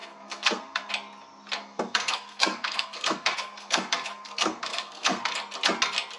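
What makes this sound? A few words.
ratchet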